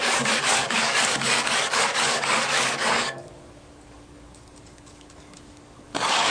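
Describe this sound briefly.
Grill brush scrubbing back and forth across the grates of a Weber gas grill, a loud rapid scraping of quick strokes.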